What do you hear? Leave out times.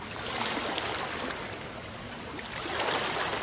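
Sea waves washing onto a sandy beach.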